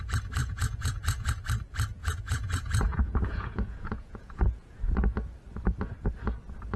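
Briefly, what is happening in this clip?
Footsteps through dry leaf litter with thumps from the worn camera at each step.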